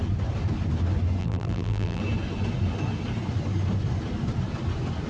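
Inside the cab of a Suzuki New Carry pickup driving in heavy rain: a steady mix of rain hitting the roof and windscreen over the low rumble of the engine and tyres on the wet road.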